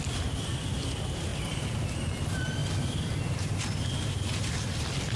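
Outdoor ambience over ground littered with dry leaves: a steady low rumble, a few faint thin high calls, and brief crackles of dry leaves a few times.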